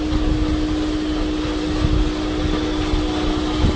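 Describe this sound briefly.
Southern Railway U-class 2-6-0 steam locomotive 31806 and its train rolling slowly into a platform. A steady low hum runs through most of it.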